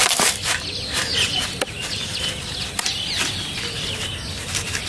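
Birds chirping and chickens clucking in the background, with three sharp clicks: the loudest just after the start, then one a little under two seconds in and one at about three seconds.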